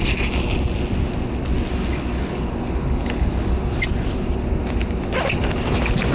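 Steady low rumble of wind on the microphone, with rain-jacket fabric rustling against it, and a run of small clicks and rattles from handling the fishing rod and spinning reel in the last couple of seconds.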